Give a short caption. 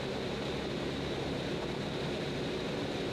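X-Air Hanuman light aircraft's engine and propeller running steadily, heard from inside the cockpit with a rush of wind noise.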